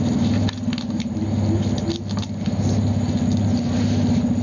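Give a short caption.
An engine running steadily with a low hum under loud, even rushing noise, broken briefly a few times.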